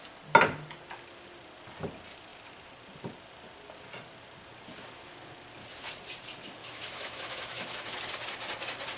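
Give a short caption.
A hand rubbing dry seasoning into raw pork chops in a glass baking dish: quiet rubbing with a few soft knocks.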